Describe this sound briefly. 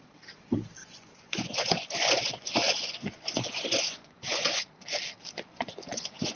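Dry shredded wood (excelsior) rustling and crackling as handfuls are pushed and packed down into a plastic deli cup.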